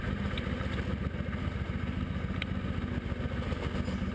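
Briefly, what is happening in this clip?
Motorcycle engine running at low speed with steady, even engine tones as the bike moves slowly inside a rail shuttle carriage.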